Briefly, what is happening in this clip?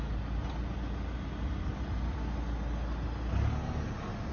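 Tractor engine running steadily while the hydraulically driven steel wire brush of a tractor-mounted curb weeder scrapes along the asphalt.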